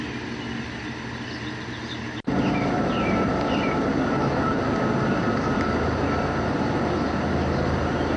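Outdoor background sound: a steady low rumble with a few short, high chirps. It drops out for an instant a little under two and a half seconds in and comes back louder.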